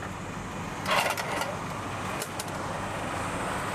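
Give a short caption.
Sharp clicks and knocks of a ramen vending machine's hinged delivery flap and a bowl being lifted out of the hatch, over a steady hum and passing road traffic.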